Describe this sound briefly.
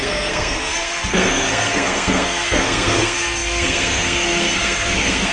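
Antweight drum-spinner robot's weapon whining at speed, with a steady high note and lower motor tones that shift up and down. A few hard knocks from the robots colliding.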